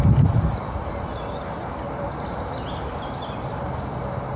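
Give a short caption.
Small songbirds chirping and singing in short scattered phrases.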